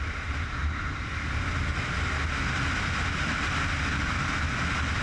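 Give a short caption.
Honda CBR919RR inline-four engine running under load at track speed, mixed with wind rush over the bike-mounted microphone.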